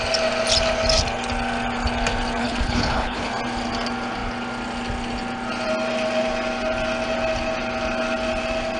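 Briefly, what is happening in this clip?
BD 812 bench lathe running steadily with a motor and gear whine as it turns a brake rotor hub.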